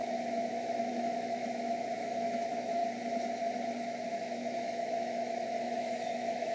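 Benchtop drill press running with a steady hum, its bit feeding into steel square tube, freshly oiled.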